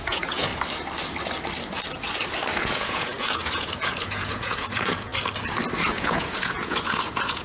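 Shiba Inu eating dry kibble from a metal bowl: rapid crunching and clicking as it chews and the pellets knock against the bowl, with one louder click about four and a half seconds in.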